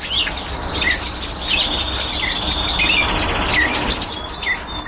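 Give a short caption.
Caged finches, siskins among them, chirping and twittering over one another: a continual run of short, high calls and trills with no break.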